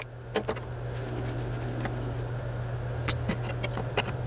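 Hand tool cutting around the rim of a steel ammunition spam can, giving a few small metallic clicks and scrapes spaced about a second apart over a steady low hum.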